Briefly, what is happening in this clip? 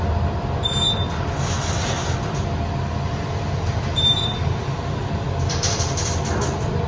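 Otis Gen2 machine-room-less traction elevator travelling down, heard from inside the cab: a steady low rumble with a faint steady hum.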